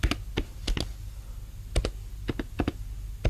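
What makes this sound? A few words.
computer keyboard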